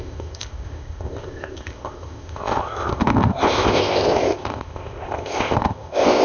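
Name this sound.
noodle slurping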